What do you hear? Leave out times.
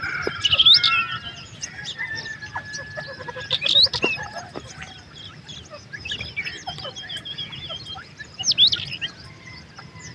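Partridges (teetar) calling.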